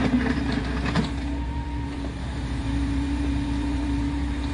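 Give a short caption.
Engine of track-work equipment running steadily.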